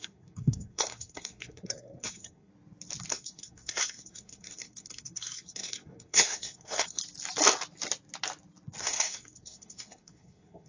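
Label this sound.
plastic crinkling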